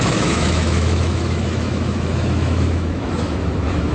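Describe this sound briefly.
Class M5 diesel locomotive running at low speed as it shunts past, its engine a steady low drone that shifts pitch a few times.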